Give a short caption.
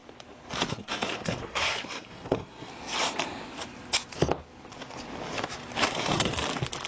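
Blue painter's tape being pulled off the roll and torn into strips, with plastic crinkle material crackling under the hands as the strips are pressed down. It comes as a string of irregular rasps and sharp cracks.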